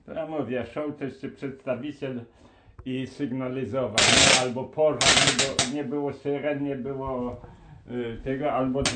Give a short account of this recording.
Dźwięki nagrane w ramach projektu: "Dźwiękohistorie. Badania nad pamięcią dźwiękową Kaszubów." The sounds recorded in the project: "Soundstories. Investigating sonic memory of Kashubians."